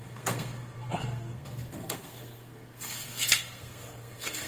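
A few faint knocks and clicks over a steady low hum. The loudest knock comes about three and a half seconds in.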